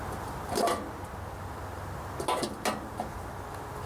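Three clinks and knocks of hard objects being handled: one a little under a second in, then two close together past halfway, over a low steady hum.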